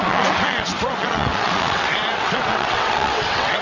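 Arena crowd noise from a packed basketball arena, heard over the broadcast, with a basketball bouncing on the hardwood court.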